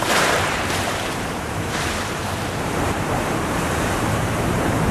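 Ocean surf: waves washing ashore in a steady rush, swelling briefly near the start.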